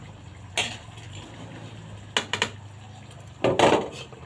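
A metal utensil clinking and clattering against a stainless steel pot: a clink about a second in, a quick double clink halfway through, and a louder clatter near the end, over a low steady hum.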